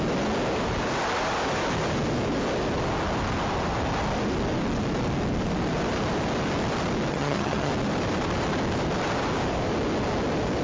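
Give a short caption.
Loud, steady rush of freefall wind blasting across the camera's microphone during a tandem skydive.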